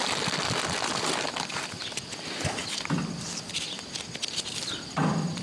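Rustling with light clicks and taps from hands working around a wire cage trap while laying marshmallow bait. The noise is busiest for the first second and a half, then thins to scattered rustles, with one sharper sound near the end.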